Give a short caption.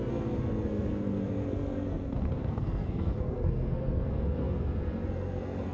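Racing kart engine running at high revs down a straight.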